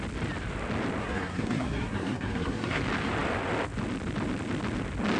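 Heavy gunfire and explosions merging into one continuous, loud rumble of battle.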